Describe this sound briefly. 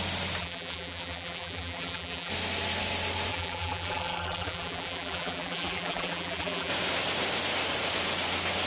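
Engine running steadily under a constant hiss.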